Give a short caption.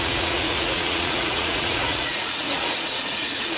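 Portable table saw running and cutting a sheet of plywood, a loud, steady noise that swells slightly as the board is fed.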